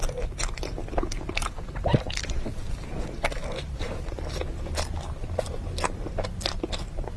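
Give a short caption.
Close-miked eating of a pork-floss-coated, cream-filled bun: biting and chewing, with a steady stream of small crisp clicks and crunches and moist mouth sounds.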